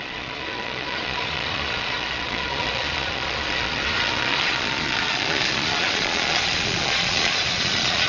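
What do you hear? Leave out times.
Boeing 777-200ER's twin General Electric GE90 turbofans at takeoff thrust during the takeoff roll, lift-off and climb-out: a heavy rumble under a high whine that falls in pitch as the jet passes.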